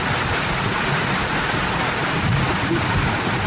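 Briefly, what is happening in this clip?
Kamias and chicken feet cooking in a wok over the burner: a steady sizzling hiss with a low rumble under it.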